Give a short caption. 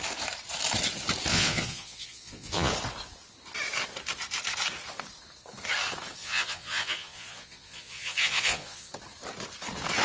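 Rustling, crinkling handling noise, broken by three sharp knocks.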